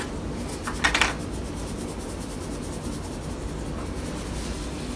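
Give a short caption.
Seasoning shaken from a shaker bottle onto a raw brisket and rubbed in with gloved hands: faint scratchy rustling.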